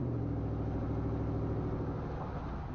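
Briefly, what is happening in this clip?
Exhaust of a 5.7-litre Hemi V8 with its mid muffler and resonators deleted, heard at the tailgate while the truck drives.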